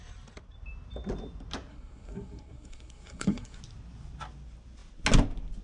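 Level Bolt smart deadbolt unlocking on command from a phone app: a few light clicks and a short high beep, then a louder burst lasting over half a second near the end as the motor draws the bolt back and the door opens.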